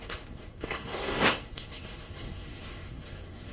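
Aluminium foil crinkling and tearing as it is peeled off a paper-wrapped roll of silk just out of the steamer, in a few soft rustles, the loudest just under one and a half seconds in.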